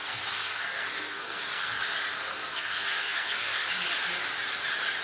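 Many swiftlets chirping and twittering together in a dense, steady high-pitched chorus.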